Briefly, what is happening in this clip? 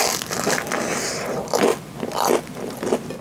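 Close-miked bites and chewing of deep-fried Japanese curry bread with a crisp breadcrumb crust: three loud crunching bites spread through, with a steady run of small crisp crunches from chewing in between.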